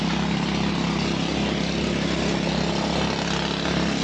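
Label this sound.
engine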